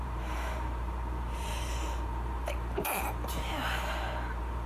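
A woman's single stifled sneeze, brought on by a conditioning hair spray, about two and a half seconds in. Two faint breaths come before it, and it ends in a short breathy tail.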